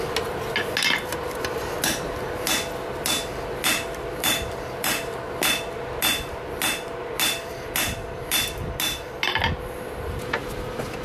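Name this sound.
hammer and anvil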